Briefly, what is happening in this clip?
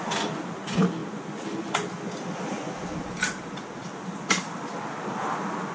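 Tools being handled and set down on a wooden workbench.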